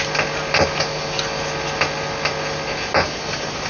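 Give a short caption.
Scattered light clicks and taps.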